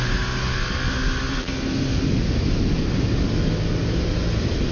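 Ducati XDiavel S's 1262 cc Testastretta L-twin running steadily under way, with a dense rushing noise. A higher hum stops about one and a half seconds in.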